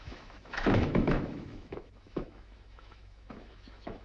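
A man collapsing heavily onto a wooden floor: a cluster of loud thuds about a second in, then a few lighter knocks.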